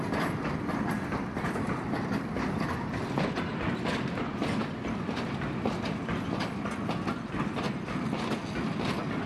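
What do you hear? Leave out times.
Railway oil tank wagons rolling past close by: a steady rumble of steel wheels on the rails, broken by repeated sharp clicks and knocks as the wheels cross the rail joints.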